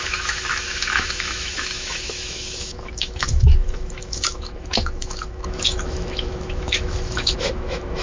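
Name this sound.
pouring drink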